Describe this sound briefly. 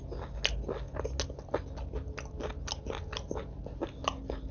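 Close-miked chewing and biting as a man eats chicken liver and gizzard curry with rice by hand, with many sharp, wet mouth clicks throughout.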